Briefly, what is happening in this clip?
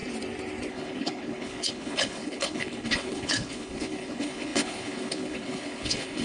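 Plastic rice paddle knocking and scraping against a rice cooker's inner pot while turning over cooked rice with potatoes and meat: a scatter of sharp clicks.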